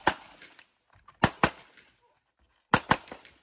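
Handgun fired rapidly in pairs: about four quick double shots spaced roughly a second and a half apart, each shot followed by a short echo.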